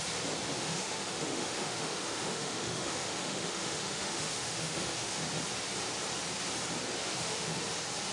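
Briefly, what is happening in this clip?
High-pressure water spray from a pressure washer, a steady hiss of water jetting and splashing against the combine's sheet metal, with a steady low hum underneath.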